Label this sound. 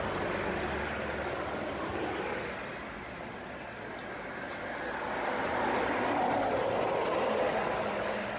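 traffic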